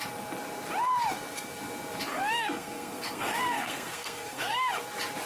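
Kitten meowing four times, each a short high call that rises and falls in pitch, about a second apart.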